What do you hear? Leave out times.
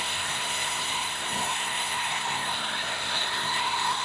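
Sawmill saw running and cutting lengthwise through a squared, debarked meranti log as the log carriage rolls along its rails. The saw noise is steady and high, easing and changing briefly a few times.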